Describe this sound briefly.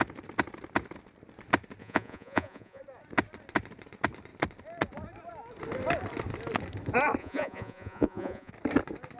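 Paintball markers firing during a game: many sharp pops, scattered and sometimes in quick strings.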